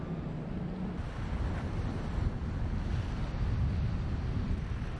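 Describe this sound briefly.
Wind buffeting the microphone over crashing surf and churning water, with the outboard engines of boats running through the rough inlet underneath.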